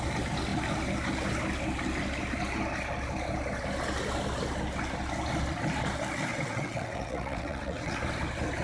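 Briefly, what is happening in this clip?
A boat's engine running steadily while under way, with the rush of water from its wake.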